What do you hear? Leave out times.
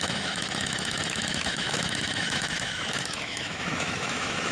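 Battery-powered TrackMaster toy engine running on plastic track.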